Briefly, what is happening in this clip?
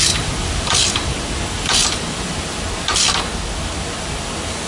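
The nut on a metal brace band around a greenhouse hoop being tightened down by hand with a wrench.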